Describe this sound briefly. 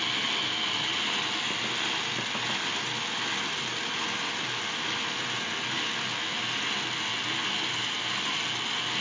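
Four K'nex electric motors driving a plastic gear train of K'nex differentials, running steadily with the gears turning together.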